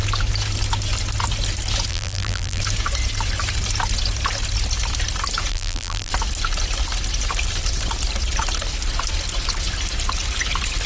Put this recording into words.
In the immediate vicinity of the sanctuary, you will find a small watercourse